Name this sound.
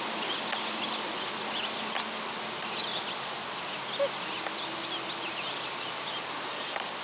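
bird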